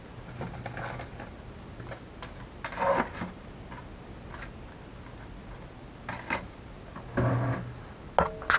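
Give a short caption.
Small parts of RC shock absorbers and tools clicking and tapping on a workbench, with short rustles of paper parts packets being handled.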